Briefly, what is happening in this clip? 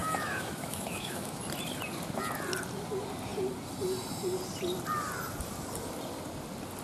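Birds calling.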